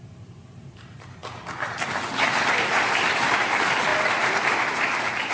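Concert audience applauding: after a short hush, a few scattered claps about half a second in swell into full, dense applause.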